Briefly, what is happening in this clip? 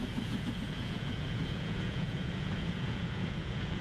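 Preserved British steam locomotive hauling a goods train.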